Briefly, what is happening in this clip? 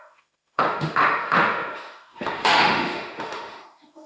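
Rubber mallet knocking on luxury vinyl floor planks to seat and lock them: about ten sharp knocks at irregular intervals, each dying away quickly in a small room.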